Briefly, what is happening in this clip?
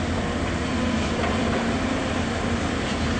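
Volvo EC250DL crawler excavator's diesel engine running steadily under load as it digs soil and loads a dump truck.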